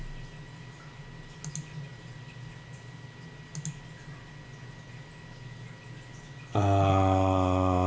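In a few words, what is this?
computer mouse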